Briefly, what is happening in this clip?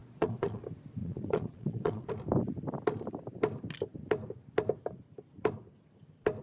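A sledgehammer striking the handle of a screwdriver wedged under a boat's through-hull transducer.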